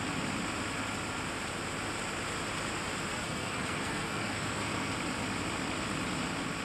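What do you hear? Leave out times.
Tractor-driven thresher running steadily under load as crop is fed into it: a continuous loud mechanical drone from the thresher's drum and fan, with the engine of a 55 hp Farmtrac 60 EPI tractor driving it.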